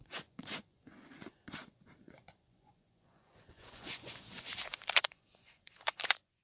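Handling noise as a plastic jar of hair cream is opened and the phone is moved about: a run of sharp clicks and scrapes that stops abruptly near the end.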